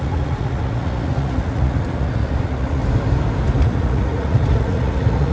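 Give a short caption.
A car driving along a highway, heard from inside the cabin: a steady low rumble of road and engine noise.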